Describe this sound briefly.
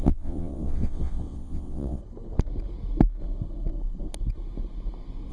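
Muffled low underwater rumble with about half a dozen sharp knocks at irregular intervals, as picked up by a submerged camera.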